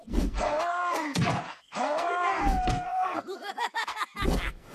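A voice making wordless grunts and groans, several in a row, the pitch arcing up and down, with a quick string of short ones near the end. Dull low thuds sound under them about half a second, one and a half and two and a half seconds in.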